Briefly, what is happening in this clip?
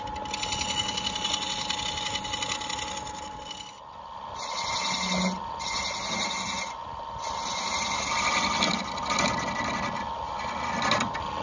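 Wood lathe running steadily, its motor giving a steady hum, while a hand turning tool scrapes and cuts into the spinning wooden workpiece, hollowing the cup.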